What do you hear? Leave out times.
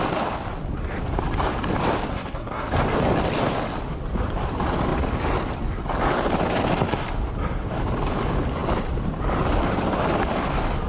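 Wind rushing over the camera's microphone while skiing, mixed with the hiss of skis running through snow.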